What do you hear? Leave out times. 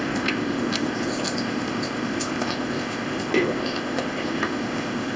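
Close-up eating sounds of people chewing saucy orange chicken wings, with scattered light clicks of metal forks against plastic bowls over a steady hiss.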